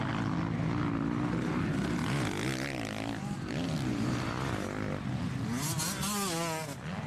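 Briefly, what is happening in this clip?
Several motocross bikes racing on a dirt track, their engines revving up and down as they pass and go through the gears.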